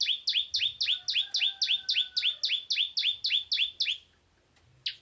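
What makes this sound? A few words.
prinia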